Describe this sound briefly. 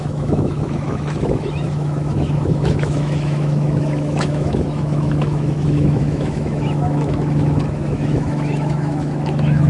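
Boat engine running with a steady low drone over the wash of choppy water and wind.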